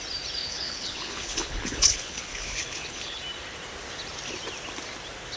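Fallen figs being gathered by hand from dry, stony ground into wicker baskets: faint scattered rustles and clicks, with one louder knock about one and a half seconds in. Faint bird chirps sound above it.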